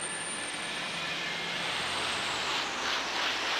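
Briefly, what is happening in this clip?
Diesel city buses and street traffic: Gillig Phantom transit bus engines running and pulling away, with tyre and traffic noise swelling and fading as vehicles pass.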